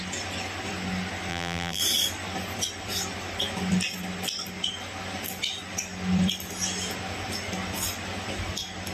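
Close-miked mukbang eating sounds: a sip from a glass of soda at the start, then a string of short, sharp mouth clicks and smacks as fried fish is eaten by hand, over a steady low hum.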